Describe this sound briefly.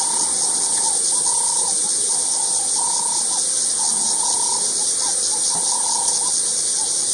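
Insect chorus in the African bush: a steady, unbroken high-pitched shrill.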